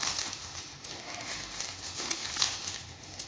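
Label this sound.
plastic wrapping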